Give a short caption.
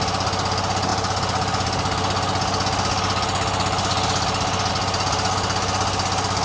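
Small engine of a wooden river boat running steadily under way, a constant even hum with no change in speed.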